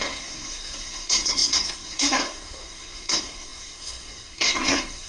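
A metal spoon knocking and clinking against metal cookware a few times, in short clusters with quiet between, as fried pea fritters are lifted out.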